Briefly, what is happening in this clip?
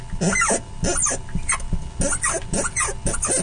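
Chalk writing on a blackboard: a quick run of short taps and high squeaks, one per stroke, as a number and a word are written out.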